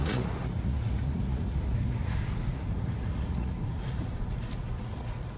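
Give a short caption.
Steady low rumble inside a car's cabin as it creeps along and stops.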